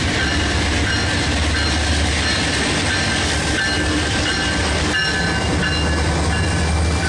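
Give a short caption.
Diesel freight locomotives passing close by, their engines running loud over the steady rumble of steel wheels on rail as the lead units go past.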